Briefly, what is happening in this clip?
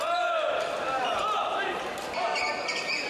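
Doubles badminton rallies on a wooden gym court: racket hits on the shuttlecock and short, sharp shoe squeaks as players move, over voices in the hall.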